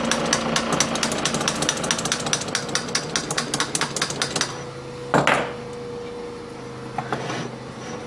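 Small hammer tapping a steel drill-rod spoke into a model steam engine flywheel: quick light taps, about five a second, that stop about four and a half seconds in. One harder blow comes about a second later, followed by a faint ringing tone.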